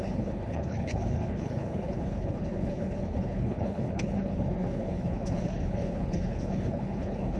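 Inside a moving car's cabin: a steady low rumble of engine and road noise, with a few faint clicks.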